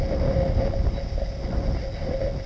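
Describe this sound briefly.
Wind buffeting the camera's microphone: an uneven low rumble over the wash of surf, with a steady mid-pitched hum underneath.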